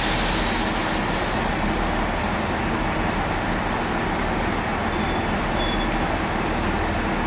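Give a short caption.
Diesel train engine running steadily at a station.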